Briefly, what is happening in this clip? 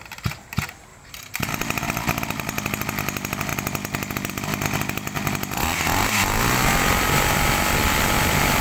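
A 33 cc two-stroke brush cutter engine starts after a few handling clicks and runs at idle.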